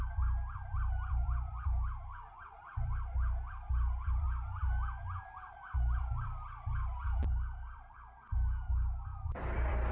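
Emergency vehicle siren sounding two tones at once, a fast yelp over a slow rising-and-falling wail, with an uneven deep low throb underneath. It gives way to a loud steady hiss near the end.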